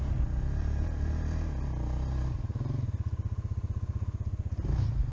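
Dirt bike engine running at a steady idle, with an even, rapid pulse through the second half.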